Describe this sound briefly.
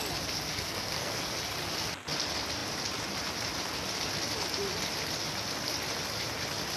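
Steady rain pouring onto wet ground, puddles and garden foliage.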